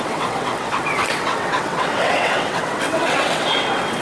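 A small dog panting, with a sharp click just over a second in.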